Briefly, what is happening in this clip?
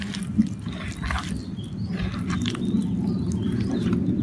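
Wet squelching and sticky clicks of a bare hand kneading raw chicken pieces in a thick spice marinade, irregular throughout, over a faint steady low hum.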